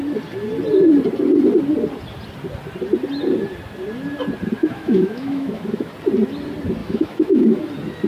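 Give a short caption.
Domestic pigeons cooing, many overlapping coos repeating one after another.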